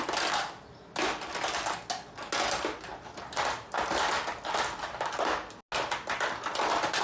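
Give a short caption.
Small hard objects clattering and rustling as they are rummaged through by hand, in quick irregular bursts.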